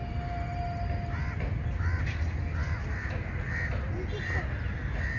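Birds calling outdoors, a run of about four short repeated calls in the second half, over a steady low rumble.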